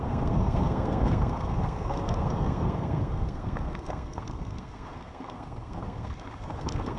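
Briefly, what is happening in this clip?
Wind buffeting the microphone of a camera riding on a mountain bike at speed down a dirt trail, with tyres rolling and crunching over loose dirt and gravel and small rattles from the bike.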